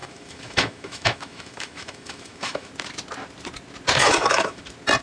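Kitchen handling noise: a couple of sharp knocks and some light taps, then a louder clatter about four seconds in and one more knock, as a cutting board and a skillet are set out on the counter and stove.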